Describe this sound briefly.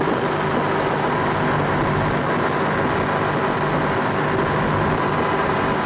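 Twin 1200 hp Mercury engines of an MTI 48 offshore catamaran running steadily at high speed, a constant drone at one unchanging pitch, heard from the cockpit with wind and water rushing past the hull.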